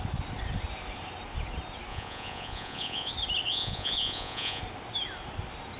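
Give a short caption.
Marsh ambience.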